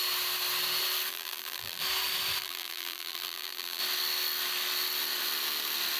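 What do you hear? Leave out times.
Power drill fitted with a sanding disc running steadily, with a motor hum and a high whine, as the spinning disc sands the surfaces of a wooden furniture frame.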